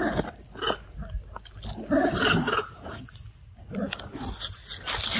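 Irregular crunching and crackling of a small paper drink carton, handled and bitten by a macaque.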